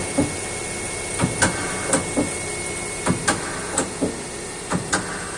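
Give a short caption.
Hurco TM 8i CNC lathe running with a steady machine hum.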